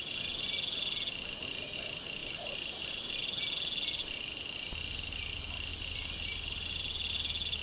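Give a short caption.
Night insects chirping.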